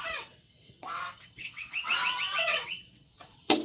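Geese honking in a series of short nasal calls, with a rapid run of short notes in the middle. A single sharp knock comes near the end.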